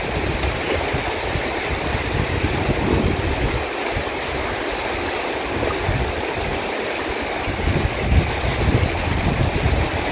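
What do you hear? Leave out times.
Running water rushing steadily, with uneven gusts of wind rumbling on the microphone.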